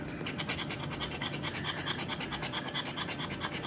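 Metal coin scraping the coating off a scratch-off lottery ticket: faint, quick repeated back-and-forth strokes.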